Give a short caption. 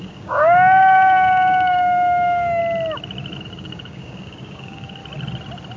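Wolf howling.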